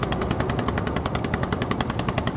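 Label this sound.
engine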